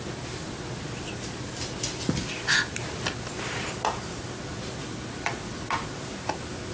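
Light, irregular clicks and taps, about eight over a few seconds, from small plastic makeup items being handled.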